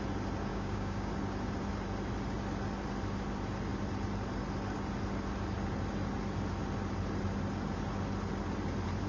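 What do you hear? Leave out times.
Heavy diesel engine running steadily with a constant low hum.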